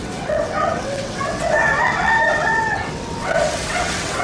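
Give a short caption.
Chickens clucking and a rooster crowing in short, repeated calls, with brief clatters of dishes and plastic containers being handled at a sink.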